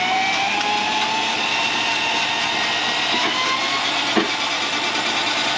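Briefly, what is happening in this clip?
Electric drain-cleaning machine running on a grease-clogged kitchen drain line.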